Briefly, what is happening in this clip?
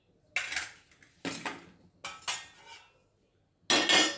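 Metal cookware clanking and scraping: a few sharp clatters.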